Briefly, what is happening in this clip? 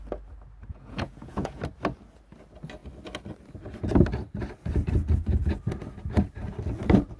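Scattered clicks, knocks and rubbing of plastic as a snowmobile's windshield and console panel are handled and worked into place.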